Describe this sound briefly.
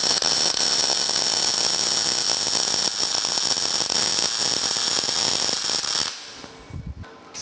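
Electric arc welding of steel tube legs onto a steel plate.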